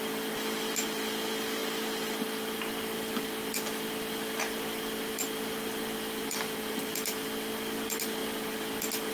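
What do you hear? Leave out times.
Computer mouse clicking at irregular intervals, singly and in quick pairs, over a steady low electrical hum.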